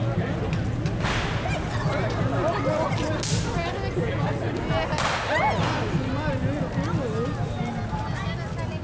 Mott St, New York, NY, USA - Chinese drums and snaps fireworks, Chinatown NY
Lunar New Year Festivities in Chinatown, NY.
Sounds of drums and snaps fireworks
Mott Street, Chinatown.
Zoom H6
16 February, 16:30